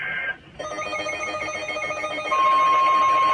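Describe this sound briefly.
Weather radio receivers on the Emergency Alert System: two short warbling two-tone data bursts, the SAME end-of-message code closing the previous alert.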